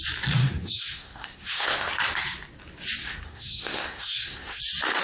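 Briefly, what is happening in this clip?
Baking parchment crinkling and rustling under the hands as it is wrapped around and pressed on a puff pastry roll.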